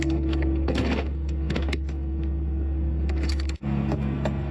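A semi truck's steady engine hum under a run of sharp metallic clicks and clanks from the trailer's door lock rod and latch hardware being handled. Just before two-thirds of the way through the sound cuts abruptly to a different steady hum, with one more knock.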